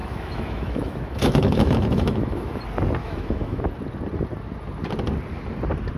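Wind buffeting a phone microphone during a bicycle ride: a steady rush with scattered light knocks and rattles, and a stronger gust about a second in.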